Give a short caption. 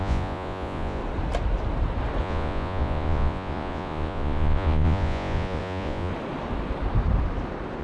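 Wind gusting on the microphone in low rumbles over a steady rush of river water.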